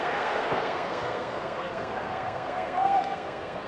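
Steady crowd noise of football supporters in a stadium: a hum of many voices, with a faint held voice rising out of it about three seconds in.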